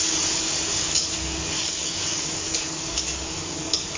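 Napa cabbage and chicken sizzling in a steel wok while a metal spatula stirs and scrapes through them, with a few sharp clinks of the spatula on the pan.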